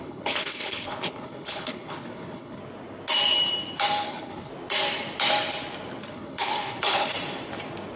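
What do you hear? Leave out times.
Tohnichi FHW click-type torque wrench with a ratchet head working bolts on a steel plate: sharp metallic clicks come in irregular clusters of one to several, each ringing briefly.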